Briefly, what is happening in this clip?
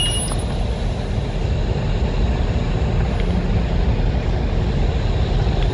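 Freight wagons loaded with steel rolling slowly past, a steady low rumble mixed with wind buffeting the phone's microphone.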